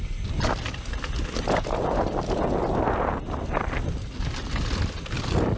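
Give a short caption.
Mountain bike descending a dirt downhill trail at speed: heavy wind buffeting on the microphone over the rumble of tyres on dirt, with frequent knocks and rattles from the bike.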